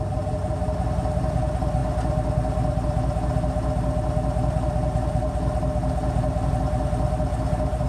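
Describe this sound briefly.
2009 Ford F-150's 5.4-litre three-valve V8, fitted with an electric exhaust cutout, idling.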